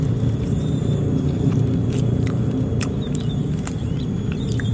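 Close-up eating sounds: scattered wet clicks and smacks of chewing and fingers picking at food, over a steady low rumble.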